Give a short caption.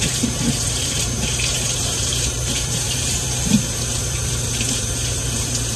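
Sink tap running steadily onto hair that is being washed under it.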